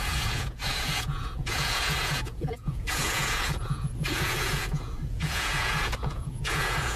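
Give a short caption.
Latex balloon being blown up by mouth.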